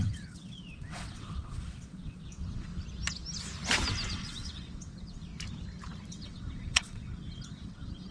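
Small birds chirping and calling over a low steady rumble, with a few sharp clicks and a swish of a fishing rod being cast about three and a half seconds in.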